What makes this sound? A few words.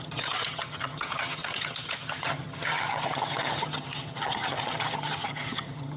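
foil wrapper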